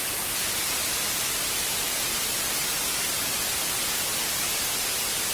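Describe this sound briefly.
Loud, steady static hiss that does not change.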